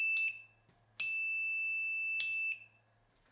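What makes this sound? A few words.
multimeter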